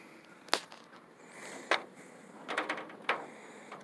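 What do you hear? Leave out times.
About six sharp taps and clicks at irregular intervals over a faint steady outdoor hiss: walking and handling noise.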